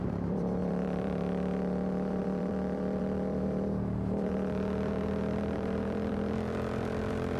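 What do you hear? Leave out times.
Yamaha XSR700's parallel-twin engine running through an Akrapovic carbon full exhaust with the dB killer removed, heard from the rider's seat at highway speed.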